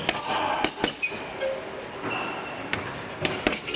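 Boxing gloves punching a hanging heavy bag: quick combinations of thuds, three in a row about a second in and three more near the end.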